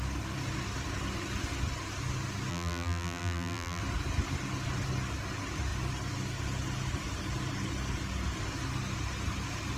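Steady low mechanical hum with a constant hiss over it.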